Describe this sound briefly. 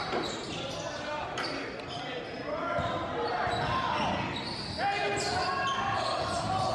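Indistinct voices of players and spectators in a large gym, with a basketball bouncing on the hardwood court as the game goes on.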